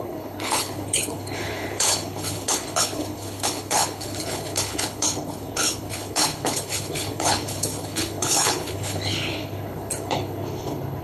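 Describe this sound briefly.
Metal spoon scraping and clinking against a kadhai as whole spices are stirred while dry-roasting, in irregular sharp scrapes and taps.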